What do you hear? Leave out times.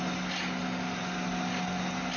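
Large-format inkjet printer with an Epson DX5/DX7 printhead running, likely printing a nozzle test strip: a steady mechanical hum with clicks.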